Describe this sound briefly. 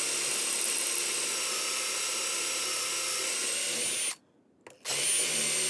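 Cordless drill boring two pocket holes with a pocket-hole bit through a pocket-hole jig's drill guide.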